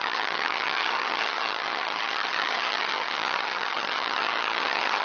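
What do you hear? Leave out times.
Steady rush of multi-lane freeway traffic passing below: an even wash of tyre and engine noise with no single vehicle standing out.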